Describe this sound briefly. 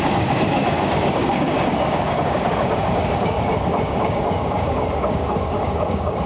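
Freight train of flat wagons rolling past close by.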